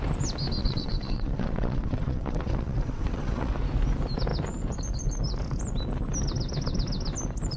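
Outdoor ambience: a steady low rumble with small birds chirping over it, a quick trill about half a second in and a busy run of chirps and trills through the second half.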